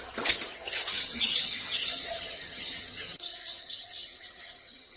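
Insects chirring in a steady high-pitched drone. It grows louder about a second in and drops off suddenly about three and a half seconds in.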